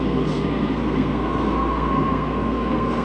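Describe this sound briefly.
Toei Oedo Line 12-600 series linear-motor subway train running, heard from inside the car: a steady rumble and hum.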